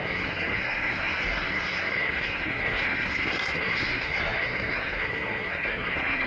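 Sea water washing steadily against the rocks of a breakwater, with wind on the microphone. The sound cuts out briefly near the end.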